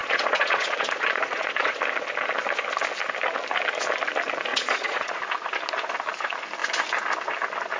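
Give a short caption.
A knife slicing peeled squash over a steel bowl, with scattered clicks and two sharp ones.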